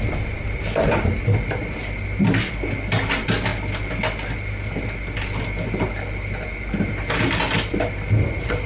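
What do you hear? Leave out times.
A fridge door opened and its contents handled: scattered knocks and clinks of jars and containers at irregular intervals, over a steady faint sizzle from eggs frying in a pan.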